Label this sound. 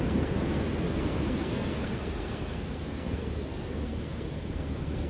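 ocean waves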